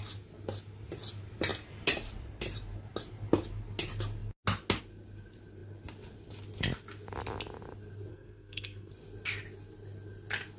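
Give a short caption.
Metal cutlery clinking and scraping against a stainless steel mixing bowl of flour in sharp, irregular clinks, over a steady low hum.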